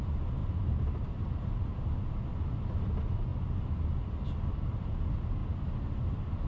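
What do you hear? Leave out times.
Airbus A380 flight deck while taxiing: a steady low rumble from the engines at idle and the aircraft's systems. A few faint clicks are scattered through it.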